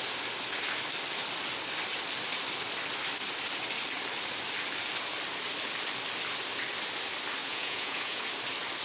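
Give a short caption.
Heavy rain falling steadily, a constant hiss with many small drop impacts.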